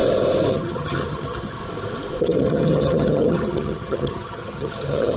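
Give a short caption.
A scuba diver breathing through a regulator underwater.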